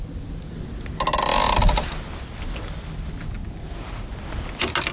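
Baitcasting reel's line-out clicker buzzing for about a second as a fish pulls line off the dead-bait rig in the rod holder. A few sharp clicks and knocks follow near the end.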